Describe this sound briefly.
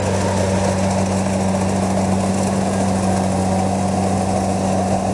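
Kubota DC70 rice combine harvester running steadily as it cuts and threshes rice, its diesel engine giving a steady low hum under the machinery noise.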